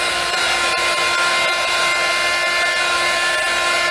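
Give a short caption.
Handheld heat gun blowing steadily, a loud rush of air over a constant fan-motor whine, as it pushes alcohol ink across the wet epoxy of a spinning tumbler.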